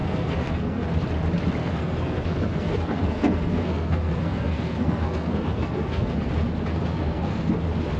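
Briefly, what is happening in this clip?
Twin engines of a 1995 Larson 310 Cabrio cabin cruiser running at low speed while docking, a steady low drone mixed with wind and rain noise.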